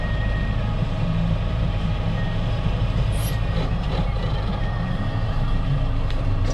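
Steady low drone of a heavy farm vehicle's engine heard from inside its cab, with a couple of sharp clicks right at the start.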